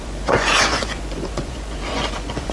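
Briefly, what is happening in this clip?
Paper pages of a picture book being turned and handled.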